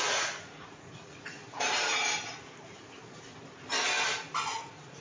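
Short clattering of steel kitchen utensils, three times about two seconds apart, each brief and bright.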